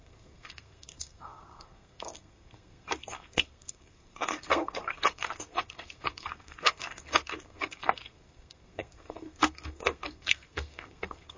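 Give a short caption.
Close-miked eating sounds: wet chewing and biting with many small clicks, in bursts.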